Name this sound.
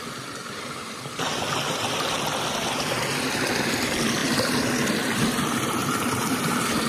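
creek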